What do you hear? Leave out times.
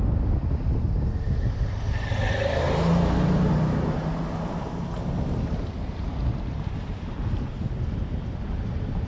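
Steady low road and engine rumble heard from a moving vehicle, with wind buffeting the microphone.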